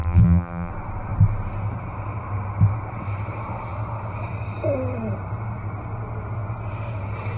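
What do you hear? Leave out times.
Yellow Labrador retriever whining softly.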